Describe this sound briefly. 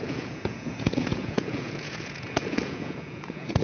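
Fireworks going off without a break: many irregular sharp bangs and crackles from rockets and aerial bursts, one after another.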